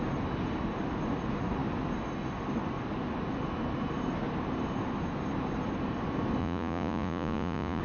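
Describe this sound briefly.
Running noise of a JR East E127 series electric multiple unit, heard inside its motor car close to the floor: a steady rumble of wheels on track with a few faint steady tones over it, and no change in speed.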